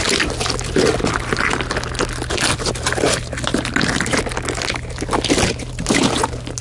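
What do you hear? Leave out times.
Clear slime being squished and stretched by hand, making a dense, irregular run of sticky crackles and pops.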